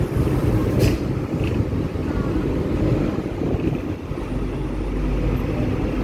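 Double-decker tram running along its tracks, heard from on board: a steady low rumble with a sharp clack about a second in.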